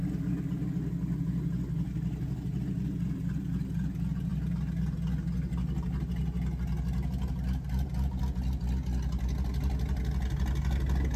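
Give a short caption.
Fox-body Ford Mustang's V8 engine idling steadily.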